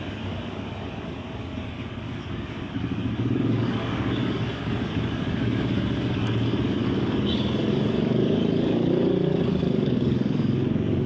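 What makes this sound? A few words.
motorcycle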